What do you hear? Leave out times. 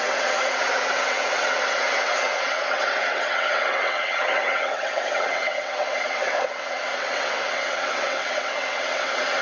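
Handheld hair dryer switched on and running steadily, blowing air with a constant motor hum and a faint whine, drying wet acrylic paint.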